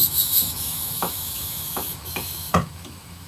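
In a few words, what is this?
insects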